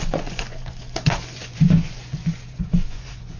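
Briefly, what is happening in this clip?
Hands handling trading-card items on a table: a hard plastic card case set down and a cardboard card box moved and handled. The sounds are irregular clicks, knocks and rustles.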